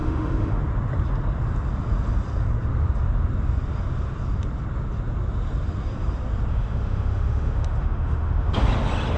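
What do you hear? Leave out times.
Steady low rumble with an even hiss of outdoor background noise, with no distinct event.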